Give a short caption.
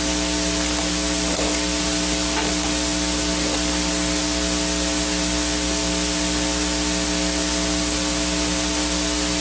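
Steady electrical mains hum with a layer of hiss from the recording setup. A few faint clicks come through now and then, with no speech.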